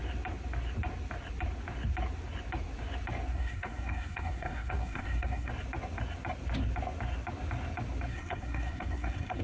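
Low-temperature Stirling engine running, its moving parts making a steady run of faint ticks, about two to three a second.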